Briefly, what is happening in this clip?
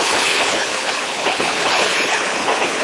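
Kintetsu electric trains running into the station, their wheels clicking over rail joints and points.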